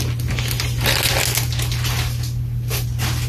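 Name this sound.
plastic bag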